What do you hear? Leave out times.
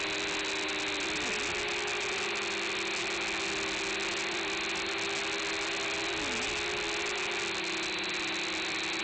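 Eachine H8C mini quadcopter's four motors and propellers buzzing in flight, heard close up from its onboard camera.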